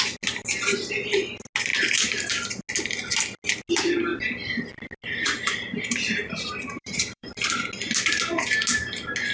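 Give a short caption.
Irregular crackling and crinkling clicks of a plastic sauce packet being squeezed and handled.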